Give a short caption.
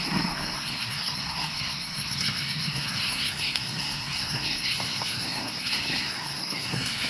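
Steady chorus of night insects, crickets, trilling high and pulsing in rhythmic clusters.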